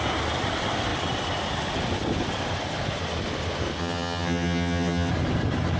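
The 5.6-litre (340 cu in) V8 of a 1967 Buick GS 340 idling with a steady low exhaust rumble, which gets heavier about four seconds in.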